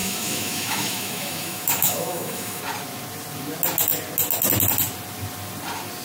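Computer mouse clicks: a pair of clicks about two seconds in, then a quick run of about ten clicks a second later, over faint room tone.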